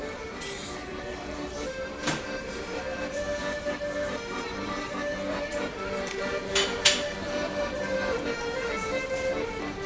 A soundscape piece made of field recordings in the area, encompassing the subway station, the ferry boat harbour, the street market, the cafes...It goes from downtown Lisbon to Principe Real